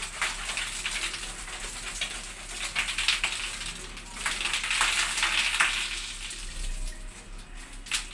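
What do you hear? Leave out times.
Soft squelching of shampoo lather being worked through long wet hair by hand.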